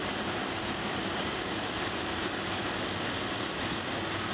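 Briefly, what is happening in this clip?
Steady din of heavy diesel construction machinery, excavator engines running with a constant hum and no pauses.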